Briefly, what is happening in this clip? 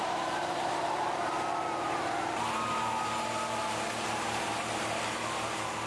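A crowd of protesters shouting over the steady running of a police water cannon truck's engine and the continuous hiss of its water jets.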